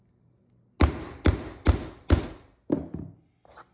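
Hammer striking a plastic tapping block set against a laminate plank, seating the click joint. Four sharp knocks about half a second apart, then a few lighter ones near the end.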